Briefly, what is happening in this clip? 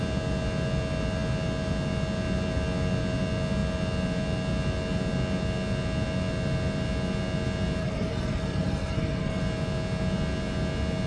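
Airbus A319 cabin noise in flight: a steady, loud rush of engine and airflow noise with a constant hum of several held tones.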